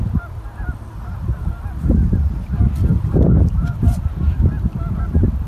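A flock of geese honking continuously in the distance, many overlapping short calls, over a low, uneven rumble that swells briefly about halfway through.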